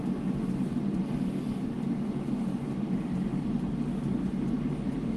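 Air fryer running mid-cook, its fan giving a steady low hum.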